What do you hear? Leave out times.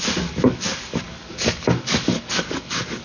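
Hands squeezing, pressing and tearing thick, fluffy slime, making sticky pops, clicks and crackles.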